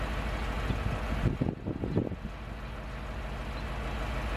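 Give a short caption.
Dump truck engine running steadily while its air compressor builds brake air pressure toward 100 PSI during an air-brake compressor test.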